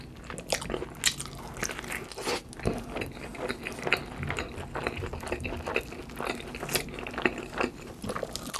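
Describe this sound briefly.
Close-miked chewing of cheese pizza with a crisp crust and a topping of mashed avocado: rapid crunchy clicks mixed with wet, squishy mouth sounds.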